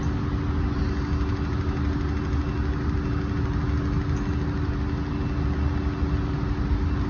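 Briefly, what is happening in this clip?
Steady low rumble and drone of an idling vehicle engine, unchanging throughout.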